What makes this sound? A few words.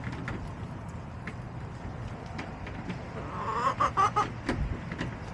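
chicken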